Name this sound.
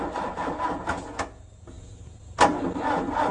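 car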